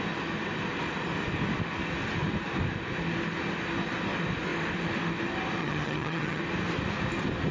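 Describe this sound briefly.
Iron ore train's hopper wagons rolling past on steel rails: a steady, dense rumble and rattle of wheels on track, with a few faint held tones ringing through it.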